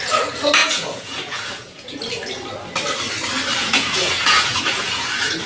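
A metal spoon stirring salted water and vinegar in an aluminium saucepan, the liquid swishing while the spoon clinks now and then against the pot: the salt is being stirred until it dissolves for a pickling brine.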